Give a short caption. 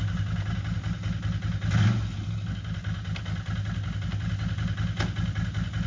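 Can-Am Outlander 500 ATV's V-twin engine running steadily under load on the tow strap.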